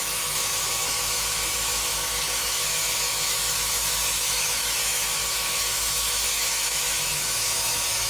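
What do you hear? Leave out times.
Sheep-shearing handpiece on its drop-down drive shaft, running steadily while it is pushed through a sheep's fleece.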